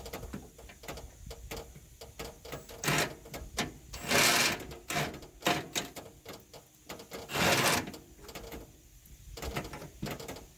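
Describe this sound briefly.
Hand tools working on metal truck suspension parts: a steady run of clicks and knocks.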